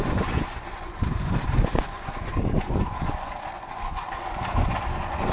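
A vehicle engine idling steadily, with irregular low thumps and rustling of a body-worn camera as its wearer walks.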